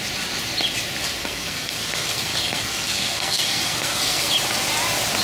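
Outdoor ambience of small birds chirping, short high chirps scattered every second or so, over a steady background hiss, with occasional footsteps on a paved path.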